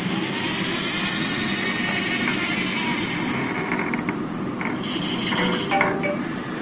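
SCORBOT-ER4u robot arm's motors whining as the arm moves its gripper down to a cube on the conveyor, with several overlapping tones that glide up and down over a few seconds. Near the end come shorter, stepped tones and a few clicks.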